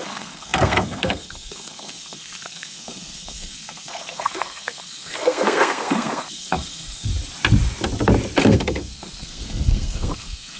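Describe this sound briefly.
Kayak paddle strokes in shallow creek water: irregular splashes and drips, with a few sharp knocks.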